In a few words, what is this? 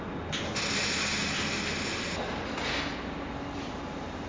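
MIG welder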